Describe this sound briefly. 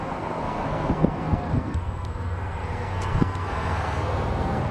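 Steady low engine rumble from a nearby vehicle, not from the truck, whose engine is off.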